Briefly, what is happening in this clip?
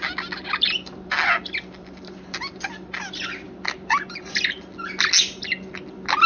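Budgerigar warbling and chattering: a continuous, busy stream of short chirps and clicks.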